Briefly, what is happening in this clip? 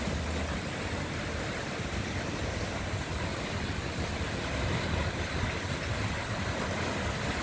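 Small ocean waves breaking and washing up a sandy beach in a steady wash of surf, with a steady low drone underneath.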